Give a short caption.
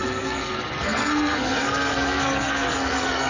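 Electric drive motor and gearbox of a 1/14-scale remote-control 6x6 truck whining as it drives, the pitch stepping up and down with speed. It stops briefly several times and starts again.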